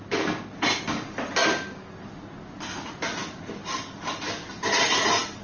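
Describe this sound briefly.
Dishes and cutlery clinking and knocking as plates and bowls are handled and set down on a kitchen counter: a string of scattered clinks and clatters, some with a short ring.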